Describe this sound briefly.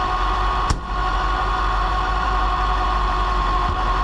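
Flatbed tow truck running at a steady speed while its winch drive pulls a wrecked SUV up onto the bed, with a steady high whine over the engine.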